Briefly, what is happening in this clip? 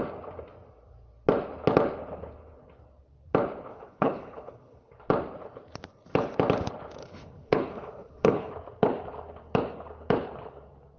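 Fireworks display.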